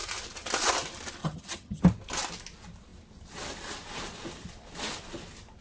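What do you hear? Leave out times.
Crinkling and tearing of a trading-card pack wrapper being opened and handled, in short rustles.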